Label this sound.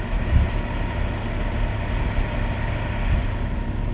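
truck engine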